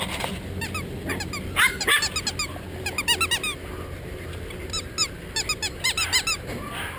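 Golden retriever puppies playing, giving short, high-pitched yips and squeals in quick runs, with a couple of louder yelps about one and a half seconds in and again near the end.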